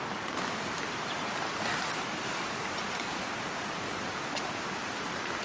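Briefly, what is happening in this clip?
Steady outdoor background hiss with a few scattered sharp crackles and clicks.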